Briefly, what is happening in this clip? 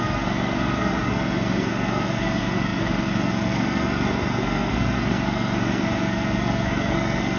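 The small engine of a towable backhoe running steadily.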